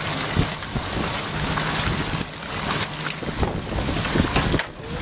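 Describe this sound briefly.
Wind noise on the microphone over a boat engine's steady low hum, with scattered knocks.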